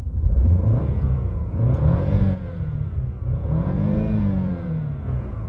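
A car engine revved while parked in Park, starting abruptly and rising and falling in pitch twice. The car is a BMW.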